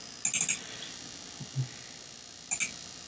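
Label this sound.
computer mouse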